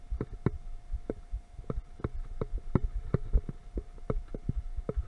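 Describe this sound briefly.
Mountain bike descending a rough, leaf-covered forest trail.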